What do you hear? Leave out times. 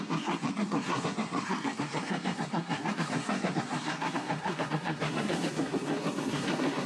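GWR 0-6-0 pannier tank steam locomotive hauling a train, its exhaust beating in a fast, even rhythm with steam hiss.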